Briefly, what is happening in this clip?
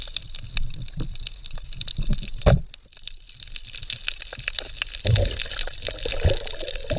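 Underwater sound picked up by the diver's camera.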